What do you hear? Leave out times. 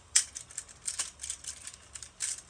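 Plastic infinity cube fidget toy being folded and flipped in the hands, its hinged blocks clacking together in a quick, irregular run of sharp clicks.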